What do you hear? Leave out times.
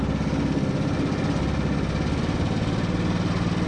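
Engine of a homemade karakat, a low-pressure-tyre all-terrain vehicle, running steadily as it drives along a forest track.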